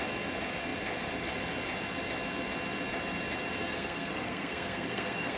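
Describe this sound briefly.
ER9-series electric multiple unit (suburban electric train) rolling slowly into a station platform.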